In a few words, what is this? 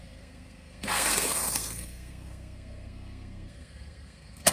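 soda can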